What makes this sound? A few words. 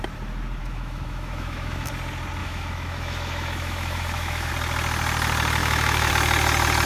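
diesel engine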